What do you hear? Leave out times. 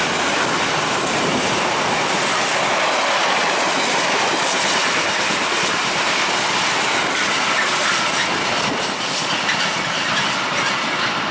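Container wagons of a Freightliner intermodal freight train, hauled by a Class 66, passing at speed.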